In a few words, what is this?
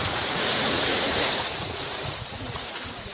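sea waves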